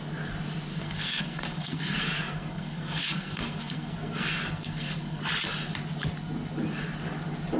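Pokémon trading cards being handled and slid across one another on a pile: faint, scattered flicks and rustles of card stock, over a low steady hum.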